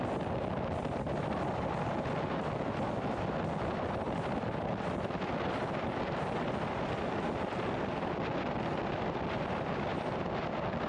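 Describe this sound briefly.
Steady, loud wind rushing over the microphone of a camera on a moving Honda Gold Wing GL1800 motorcycle at road speed, with road noise underneath.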